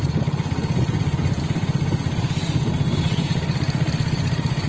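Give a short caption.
A vehicle's engine running steadily while riding along the road, a low steady drone with two brief surges of noise.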